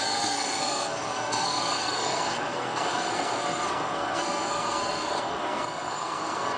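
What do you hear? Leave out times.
Brown & Sharpe 1236 Micromaster hydraulic surface grinder running, its wheel and 5 HP motor giving a steady whine.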